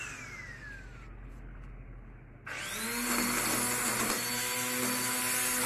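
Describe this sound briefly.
Black & Decker GrassHog 800 W corded electric string trimmer.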